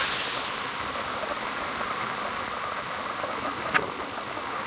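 Wind rushing over the microphone with road noise while riding an electric scooter, and a short high chirp about four seconds in.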